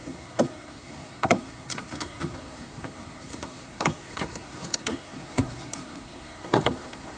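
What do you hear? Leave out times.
Hands handling the plastic cable spool and tensioner parts of a Honda Odyssey power sliding door drive: irregular clicks, taps and small knocks, some sharp, with short pauses between them.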